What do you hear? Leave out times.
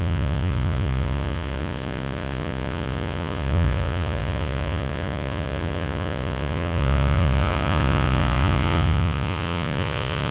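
Mercedes G500 4x4² twin-turbo 4.0-litre V8 with an Agency Power valved exhaust, pulling under load on a chassis dynamometer.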